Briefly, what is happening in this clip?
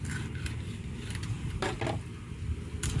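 Long knife cutting through a king fish (seer fish): scraping strokes of the blade along the fish and a few sharp knocks and clicks.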